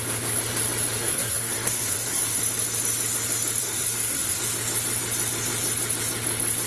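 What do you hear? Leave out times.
BMW M57D30 3.0-litre straight-six common-rail diesel running on an engine stand just after its first start.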